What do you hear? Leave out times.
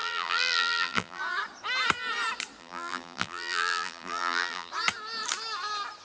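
A rapid run of short animal calls, each rising and falling in pitch, some overlapping, with sharp knocks scattered among them.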